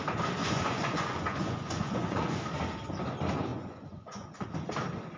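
Donkeys' hooves clattering and thumping on the slatted wooden unloading ramp of a livestock truck, a dense run of knocks that eases briefly about three and a half seconds in.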